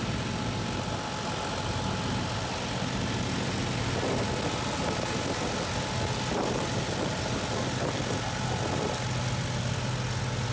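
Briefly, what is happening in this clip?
New Holland 5620 tractor's diesel engine running steadily under PTO load, driving a New Hira straw reaper as it cuts and threshes wheat stubble into straw, with the whir and rush of the reaper's machinery over the engine.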